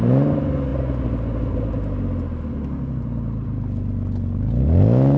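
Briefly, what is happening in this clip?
Alfa Romeo 156's 2.5-litre Busso V6, breathing through a Novitec exhaust, pulling up through the gears.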